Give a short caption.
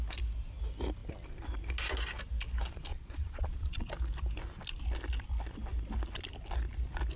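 Close-up eating sounds: chewing, lip-smacking and small crunches as two people eat papaya salad, raw vegetables and grilled meat by hand, with many small mouth clicks and a few louder snaps.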